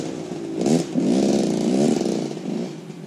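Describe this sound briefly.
2000 Yamaha YZ125 two-stroke dirt bike revving up through the gears as it rides off, the engine note fading into the distance.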